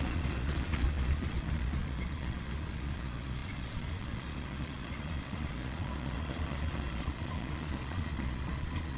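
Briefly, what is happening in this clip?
Double-stack intermodal container train's well cars rolling past, their wheels rumbling steadily on the rails.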